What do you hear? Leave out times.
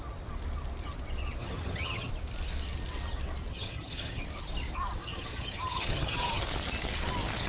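Several songbirds chirping and singing, with two fast high trills among scattered short whistles and calls, over a steady low rumble.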